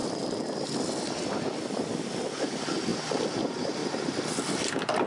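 Diesel fuel running from a pump nozzle into a truck's fuel tank: a steady rushing hiss, with a few sharp clicks about four and a half seconds in.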